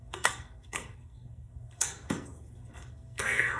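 Tarot cards being handled on a table: about five sharp, separate taps and clicks, with a brief falling sound near the end.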